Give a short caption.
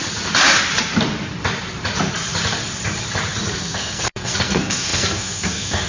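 Pneumatic automatic bag-filling machine running.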